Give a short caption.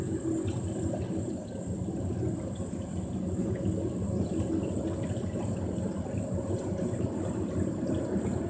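Water swishing and lapping along the hull of a small ElectriCruiser Capone electric boat under way, over a steady low hum and a faint, steady high whine.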